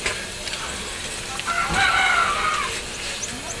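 A rooster crowing faintly, one call of a bit over a second starting near the middle, with a few faint clicks before it.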